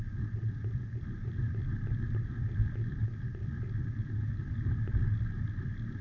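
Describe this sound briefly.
Wind rumbling on a handlebar-mounted camera's microphone as a road bike rolls fast downhill on asphalt.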